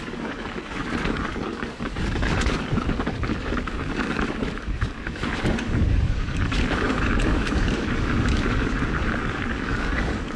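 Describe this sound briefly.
Mountain bike riding down a rocky trail: tyres crunching over loose rock and the bike clattering, with frequent short knocks and rattles over a steady low rumble of wind on the microphone.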